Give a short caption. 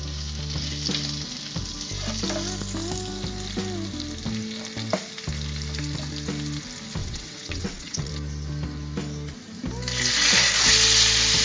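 Mustard oil sizzling in a kadai with a tempering of cumin seeds, green chillies, hing and bay leaves.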